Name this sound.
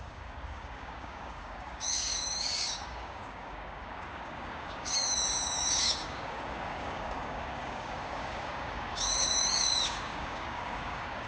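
bulbul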